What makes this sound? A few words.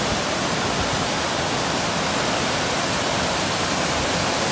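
river rapids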